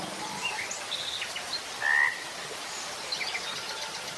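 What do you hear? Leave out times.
Amazon rainforest soundscape: many birds calling over a dense chorus of wildlife.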